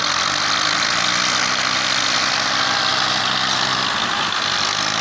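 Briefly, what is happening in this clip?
Tractor diesel engines working hard to tow a heavily loaded trailer, over a steady loud noise.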